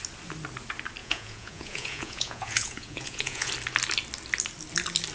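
Close-up mouth sounds of someone chewing soft food, mashed potatoes with gravy: many small wet clicks and smacks, with no words.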